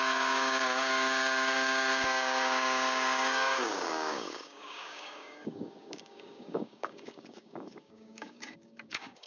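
Woodland Mills portable bandsaw mill cutting through a log, its engine running steadily, then winding down with a falling pitch about four seconds in. After that, scattered knocks and clatter of sawn wood pieces being handled.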